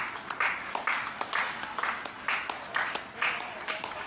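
Hands clapping in a steady rhythm, about two claps a second, each with a sharp click.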